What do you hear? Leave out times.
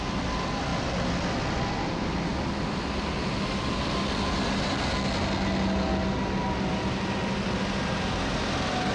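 A procession of large modern farm tractors driving past one after another, their diesel engines and big lugged tyres running loud and steady on the tarmac.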